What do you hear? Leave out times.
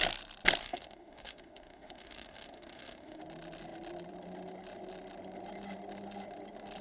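Bicycle riding along paved path and street, heard from a handlebar-mounted camera: a steady hum of tyres and wind.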